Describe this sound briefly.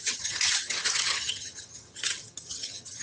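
A baking-powder packet crinkling as it is shaken out into a metal mesh sieve.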